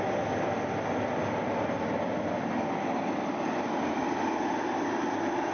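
Homemade corn sheller running, its electric motor driving the threshing drum by a belt: a steady mechanical running noise with a faint hum.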